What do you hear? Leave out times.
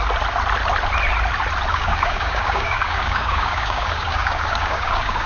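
Running water, like a small stream.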